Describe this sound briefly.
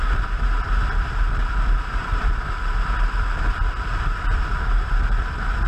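Motorcycle cruising at highway speed: steady wind rush over the microphone with the engine running evenly underneath.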